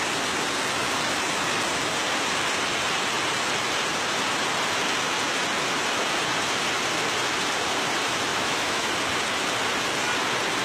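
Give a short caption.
Heavy monsoon downpour with rushing floodwater: a loud, steady hiss of rain and running water.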